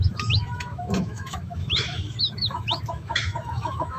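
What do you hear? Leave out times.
Newly hatched native chicks peeping over and over in short, high chirps, with the brooding hen's soft, low clucks mixed in now and then.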